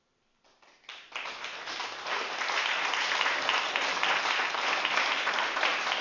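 Small audience applauding: near silence at first, then clapping starts about a second in and swells quickly to a steady, full applause.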